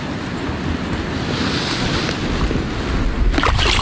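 Wind buffeting the microphone with a steady rumble that grows stronger in the second half, over the wash of water at the shore. There are brief rustling bursts at the start and again about three and a half seconds in.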